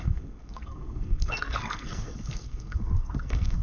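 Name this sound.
oars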